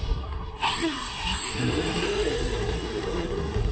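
Twin electric motors and propellers of an Avios King Twin RC plane on its takeoff roll: the whine dips, then rises and settles into a steady high-throttle pitch as the plane climbs away.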